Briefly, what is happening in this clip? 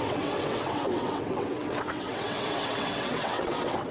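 Palax KS35 firewood processor running.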